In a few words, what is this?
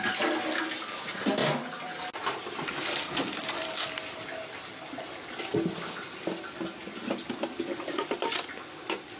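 liquid pouring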